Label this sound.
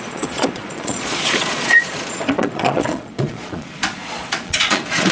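padlock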